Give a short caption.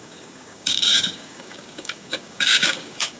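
Soldering tool and component leads scraping on a circuit board while old electrolytic capacitors are desoldered and pulled out.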